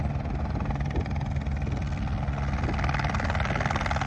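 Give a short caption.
Helicopter coming in to land close by.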